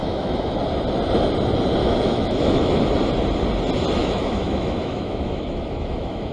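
Surf breaking and washing over the rocks with wind on the microphone, a steady rushing that swells about a second in and then eases.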